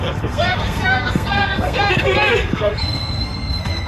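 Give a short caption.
Several people shouting and calling out across an outdoor football field, over a steady low rumble.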